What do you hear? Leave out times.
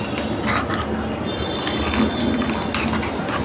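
A few faint, scattered clicks and light scrapes of a steel spoon in a clay pot as rice, curd and rice water are stirred together.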